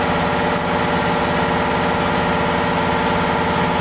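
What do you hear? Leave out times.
Walter GK 880-5.5/500 P piston air compressor switched on at its pressure switch and running steadily as it pumps up its tank, an even mechanical hum with a constant pitch.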